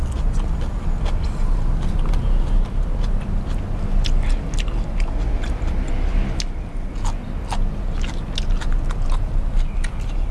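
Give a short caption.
Close-miked chewing of beef noodles and fresh raw greens, with many sharp, crisp crunching clicks running through it.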